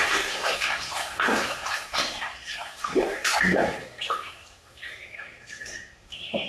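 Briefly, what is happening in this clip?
Ducklings peeping with many short, high chirps, with splashing and sloshing of shallow water as they are put into a pool and paddle about.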